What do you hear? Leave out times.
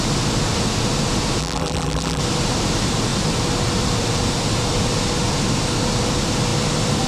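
Steady rushing noise with a faint constant whine underneath, inside the machine room of an E 94 electric locomotive under way.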